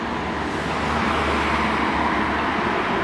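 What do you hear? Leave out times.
Road traffic passing.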